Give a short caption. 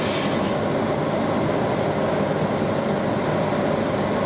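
Joban Line electric train heard from inside the carriage, running with a steady rumble of wheels and motors.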